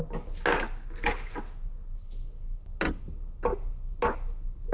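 Irregular light knocks and clicks of a plastic bucket, its lid and a siphon tube being handled as the tube is fitted.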